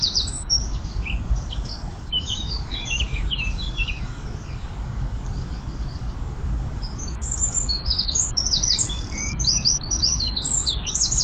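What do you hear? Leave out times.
Several songbirds singing.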